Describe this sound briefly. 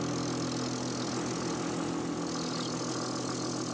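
Mini lathe running steadily at 920 rpm with a constant high whine, while a 2 mm grooving tool cuts grooves into a spinning brass rod.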